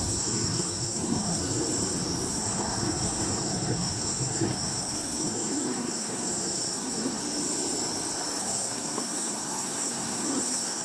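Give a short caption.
Outdoor ambience.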